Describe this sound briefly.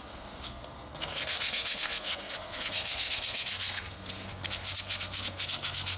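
Hand sanding of small wooden sticks with coarse 80-grit sandpaper, to break the sharp corners of the cut pieces. Quick, scratchy back-and-forth strokes come in several spells with short pauses between them.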